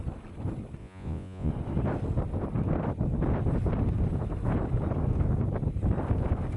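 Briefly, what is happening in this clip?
Mountain bike descending a rough dirt trail at speed: wind buffets the microphone over a steady rumble from the tyres, with frequent short rattles and knocks from bumps.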